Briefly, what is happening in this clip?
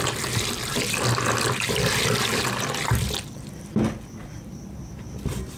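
Liquid sloshing and splashing in a plastic tub as a rusty axe head is scrubbed under the surface. It comes in three long bouts with short pauses between them.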